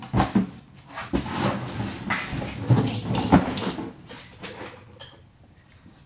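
Cardboard box and workshop parts being handled: a run of rustling, knocks and clatter with a couple of short squeaks, dying down near the end.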